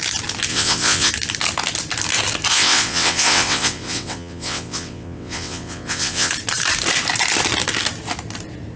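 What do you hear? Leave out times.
Foil trading-card packs being torn open and crinkled by hand, one after another, in irregular crackling bursts.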